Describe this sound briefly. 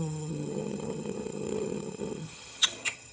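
Dog giving a long, low, contented groan while being stroked.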